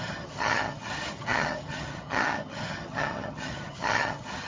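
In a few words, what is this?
breathing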